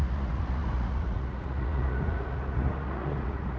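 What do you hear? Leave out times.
City street ambience: a steady low rumble of traffic and street noise, with faint voices of passers-by.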